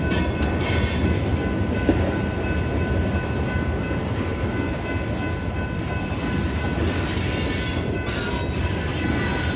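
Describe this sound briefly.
Freight train cars rolling steadily past, a continuous rumble from the wheels on the rails with a high steady wheel squeal over it.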